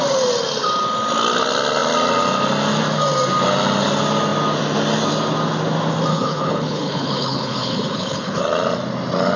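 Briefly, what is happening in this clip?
Crawler bulldozers' diesel engines running and revving as they push sand.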